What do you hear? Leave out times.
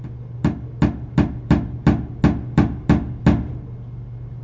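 Hammer tapping a nail into an office cubicle partition wall.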